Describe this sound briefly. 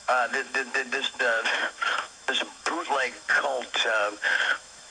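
A man's speech from a broadcast, coming through a small portable radio's speaker, thin and tinny with no bass.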